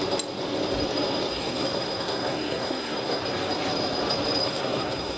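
Metal lathe running under power feed at the end of a threading pass, its gears and drive giving a steady high whine over a mechanical clatter, with two sharp clicks in the first half-second. The noise fades slowly near the end.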